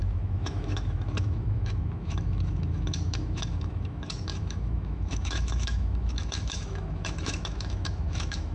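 Plastic Lego Technic gears and pistons of an 858 Auto Engines model being turned by hand: a rapid, irregular clicking and rattling of gear teeth and loose parts, busier from about four seconds in.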